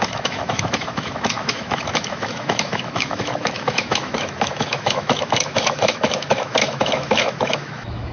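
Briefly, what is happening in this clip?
Push broadcast spreader rattling with rapid, continuous clicking from its gears and spinner as it is wheeled across a lawn, throwing out coffee grounds.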